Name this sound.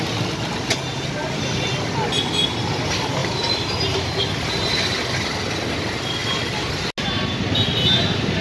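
vehicle horn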